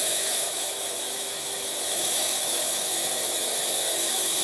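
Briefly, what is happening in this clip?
Walk-behind concrete cutter with a 10 hp three-phase electric motor and a 14-inch blade. Its motor hums steadily.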